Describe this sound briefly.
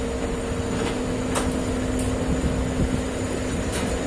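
Inside a passenger train coach on the move: a steady hum and low rumble.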